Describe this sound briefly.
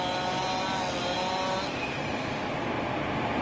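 An engine running steadily at high speed.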